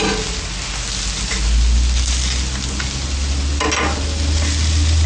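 Italian sausages and onions sizzling on a hot Blackstone flat-top griddle, with a brief sharp clatter about three and a half seconds in. A low steady hum joins the sizzle about one and a half seconds in.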